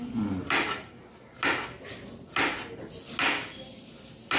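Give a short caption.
A chef's knife slicing through a cucumber and striking the cutting board.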